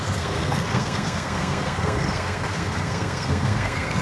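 Steady low rumble and hiss of outdoor background noise. A few faint bird chirps and a short rising whistle come in during the second half.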